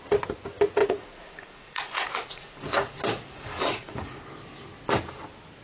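Small taps and plastic clicks as an ink pad is dabbed onto a rubber stamp and handled, followed by one sharper clack about four and a half seconds in as the stamping platform's clear lid comes down.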